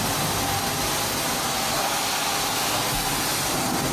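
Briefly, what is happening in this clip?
Carpet extraction cleaner working wet carpet: the steady rushing hiss of its vacuum suction pulling water back up through the wand and hose.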